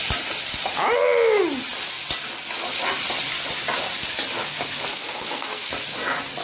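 Curry leaves and chopped onion sizzling in hot oil in a metal kadhai as the tempering for dal is made, stirred with a steel ladle that clicks against the pan now and then. About half a second in, a brief voice-like tone rises and falls.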